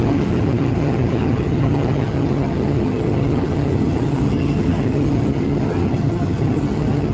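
Silver commuter train rolling slowly past the platform: a steady rumble of wheels on rail over a continuous low hum.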